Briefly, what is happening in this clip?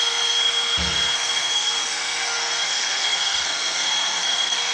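Hot-air brush (hair dryer brush) running steadily: a rush of blown air with a thin high whine and a lower hum, with a few soft knocks as it is handled.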